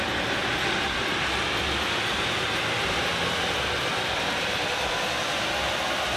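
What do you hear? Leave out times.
Toyota Hilux 3.0 four-cylinder turbodiesel under load on a chassis dyno, the engine and the tyres on the rollers making a steady rushing noise that rises slowly in pitch as the revs climb.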